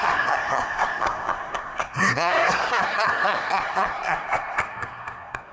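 Drawn-out laughter in quick, even pulses, about four a second, breaking off and starting again louder about two seconds in, then fading away.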